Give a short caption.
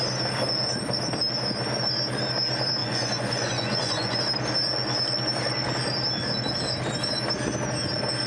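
Wirtgen W250 cold milling machine running steadily as it moves slowly on its crawler tracks, its heavy engine sound joined by a constant high-pitched squeal.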